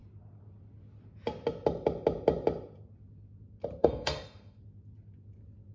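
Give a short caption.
An egg being tapped against the rim of a mixing bowl to crack it: a quick run of about eight light taps.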